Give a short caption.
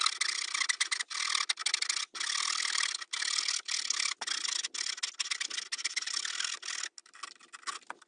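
Hand saw cutting wood in rapid back-and-forth strokes, trimming off a protruding piece.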